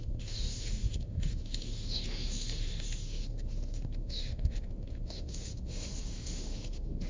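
Outdoor background: a steady low rumble with scattered faint chirps of small birds.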